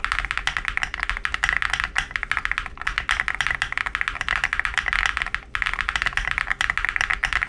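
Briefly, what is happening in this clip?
Typing on custom mechanical keyboards.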